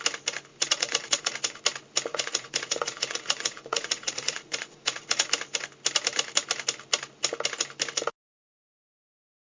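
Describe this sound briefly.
Typewriter keys clacking in a fast, unbroken run of keystrokes as the text is typed out.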